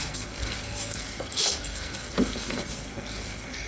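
A cat pawing at a small artificial Christmas tree: faint jingling and light rustling of the plastic branches, with a couple of short scrapes, the clearest about one and a half seconds in.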